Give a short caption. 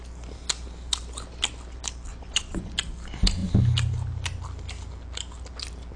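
Close-miked chewing and biting of a chicken McNugget: many sharp, crisp clicks and crunches, over a steady low hum.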